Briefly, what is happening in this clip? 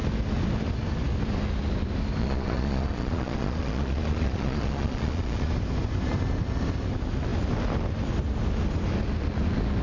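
Motorcycle engine at speed on a racetrack: its pitch drops.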